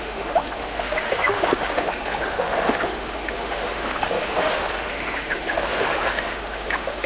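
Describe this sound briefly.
River water trickling and lapping.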